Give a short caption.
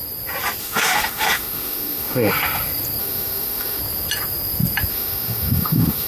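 Night insects, crickets, trilling steadily in high unbroken tones, with a few light clicks of chopsticks against a bowl as a man eats.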